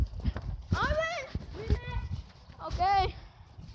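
Young children's high voices calling out in three short, rising-and-falling exclamations about a second apart, with low rumbling thumps from a phone being jostled on a moving swing.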